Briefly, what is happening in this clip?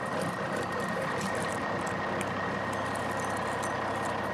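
Truck engine sound running steadily.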